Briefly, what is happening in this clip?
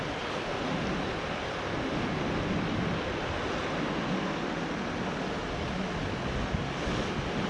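Wind buffeting the microphone over the wash of sea surf, a steady rushing noise with a gusty low rumble.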